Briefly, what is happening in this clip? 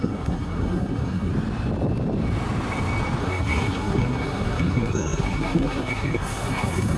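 Isuzu Erga Type-B non-step city bus (KL-LV834N1) running past at low speed, its engine a steady low rumble.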